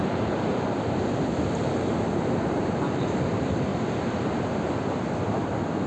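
Steady rush of sea surf washing onto the shore, an even hiss without distinct breaks.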